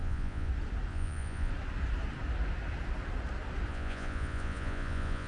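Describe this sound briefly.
Steady city street traffic noise with a deep rumble underneath, and no single vehicle standing out.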